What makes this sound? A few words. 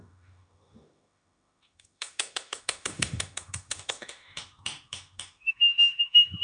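clicking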